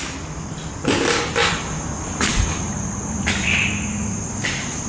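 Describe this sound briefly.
Crickets chirring steadily at a high pitch, with scattered light knocks and footfalls.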